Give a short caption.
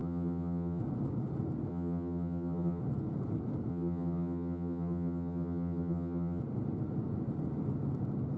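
Steady cabin noise of a Boeing 747-400 on approach, heard from a window seat over the wing: the drone of its turbofan engines and rushing air, with a low steady hum under it.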